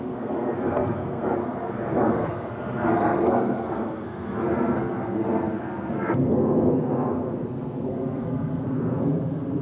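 Electric motor and propeller of a Multiplex EasyStar RC plane running under power in flight. The sound starts abruptly and swells and fades several times as the plane flies past and away along the field.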